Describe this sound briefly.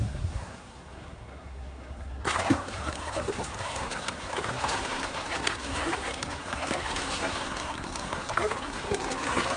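Fast, shallow river riffle running over stones: a steady rushing and rippling of water.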